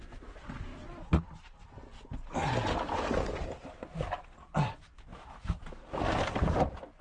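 A person crawling through a tight cave passage: body and gear scraping and shuffling over the floor, with heavy breathing in two longer bursts. A sharp knock about a second in is the loudest sound.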